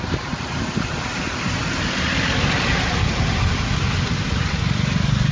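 Outdoor street ambience: a steady low rumble and hiss, with a few short knocks just after the start.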